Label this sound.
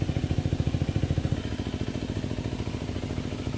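engine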